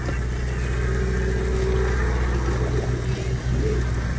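Steady low drone of the 85-foot sportfishing boat's engine running, under an even hiss.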